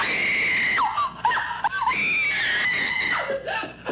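Human screaming and squealing, loud and high-pitched. A long held scream comes first, then shorter wavering squeals, then another long scream in the middle, with shorter cries tailing off near the end.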